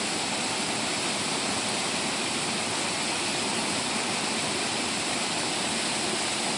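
Small waterfall cascading over rocks into a shallow pool: a steady rushing of falling water.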